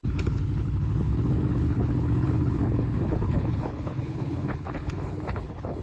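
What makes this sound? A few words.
engine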